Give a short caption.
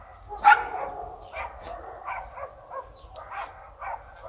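Dogs barking: two sharp barks.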